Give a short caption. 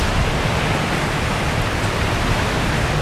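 Steady rushing wind noise on the microphone.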